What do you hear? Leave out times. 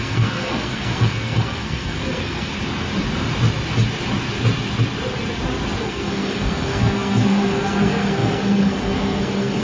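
ÖBB class 4020 electric multiple unit pulling out of a station close by.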